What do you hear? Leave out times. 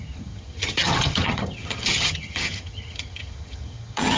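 A few scattered knocks and clanks.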